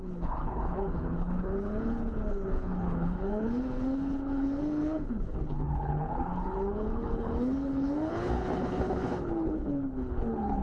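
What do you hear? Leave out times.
Car engine heard from inside the cabin while the car is driven hard around a track during drift practice.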